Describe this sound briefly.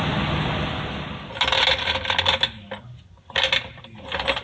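The 2002 Ford Explorer Sport Trac's 4.0 L V6 runs steadily.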